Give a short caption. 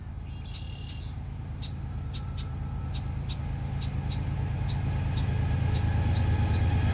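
Union Pacific freight train passing close by on a bridge.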